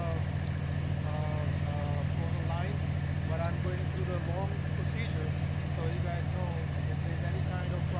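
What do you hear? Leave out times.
Semi truck's diesel engine idling steadily, a loud, even low drone.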